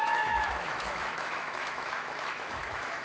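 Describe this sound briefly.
Concert audience clapping and cheering, slowly dying down.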